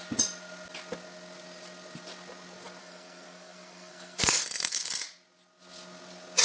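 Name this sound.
welder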